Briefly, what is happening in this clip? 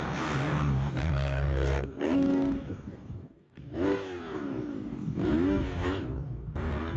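Dirt bike engines revving up and down through the gears as riders accelerate along trails and up a hill.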